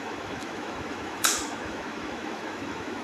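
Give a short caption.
Steady fan-like background noise.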